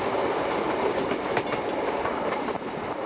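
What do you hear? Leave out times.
A train running, heard from on board: a steady rumble with wheels clicking over the rail joints.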